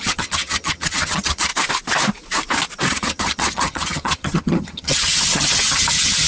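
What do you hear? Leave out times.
Bathroom being scrubbed with a brush in rapid back-and-forth strokes.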